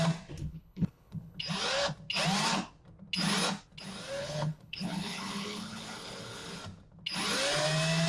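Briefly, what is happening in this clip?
Battery-operated power drill driving woodscrews into plywood and 2x4 lumber in many separate runs, its motor whine rising in pitch as it spins up and dropping as it slows, with short pauses between screws.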